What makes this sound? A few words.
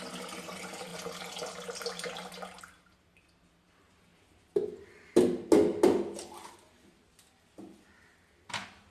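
coconut water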